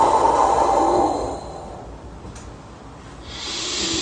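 A man's long, breathy exhaled "whoo", a wispy, windy whoo: the kidney sound of the qigong six healing sounds, voiced while bent forward pressing on the knees. It fades out about one and a half seconds in, and near the end comes a hissing breath in as he sits up.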